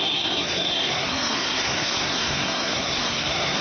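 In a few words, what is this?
flood water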